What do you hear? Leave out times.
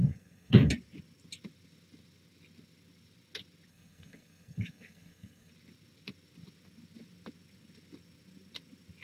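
A few dull thumps and knocks.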